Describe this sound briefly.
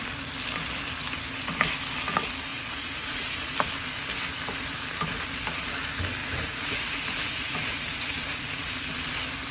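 Chicken, napa cabbage and potato slices sizzling in a hot frying pan while a wooden spatula stirs them, with scattered light ticks of the spatula against the pan.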